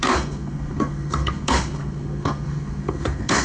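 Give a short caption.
Manual can opener's cutting wheel snapping through a tin can lid as the handles are squeezed together.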